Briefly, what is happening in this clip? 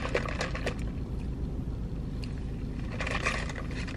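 Steady low rumble of a car heard inside the cabin.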